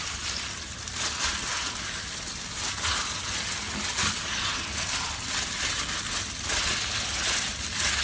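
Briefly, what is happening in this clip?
Soft crinkling and rustling of disposable plastic gloves as hands roll dough up into a log on a floured wooden board, over a steady hiss.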